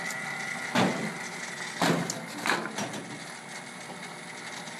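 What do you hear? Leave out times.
Matrix 530 roll laminator running, a steady hum with a thin high whine, broken by sharp knocks at irregular intervals, often in pairs or threes, as sheets are fed through.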